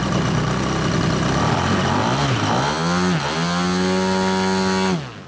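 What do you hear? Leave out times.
Desert Aircraft DA-100L twin-cylinder two-stroke gas engine and propeller on a model aerobatic plane being run up.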